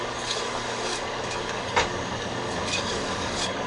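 Old 1940 electric meat slicer running with a steady hum while slices of pastrami are cut, with a sharp click at the start and another about two seconds in as the carriage is worked.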